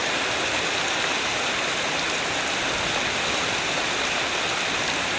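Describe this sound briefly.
Steady rain falling, an even, dense hiss throughout.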